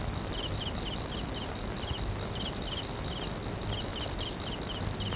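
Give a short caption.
Night insects, crickets, chirping.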